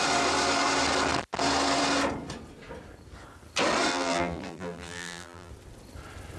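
Electric winch running in bursts as it pulls a car up onto a car hauler's deck. It runs for about two and a half seconds with a brief cut-out, stops, then gives one short burst about three and a half seconds in.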